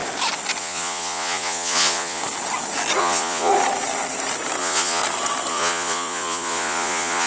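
Horse walking on soft arena sand with faint, irregular hoof footfalls. There is a sharp knock about one and a half seconds in and a couple of short pitched yelps near the middle.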